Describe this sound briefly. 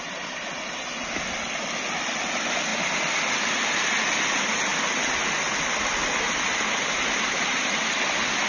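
Small mountain river rushing in a cascade over rock ledges into pools, a steady rush of water.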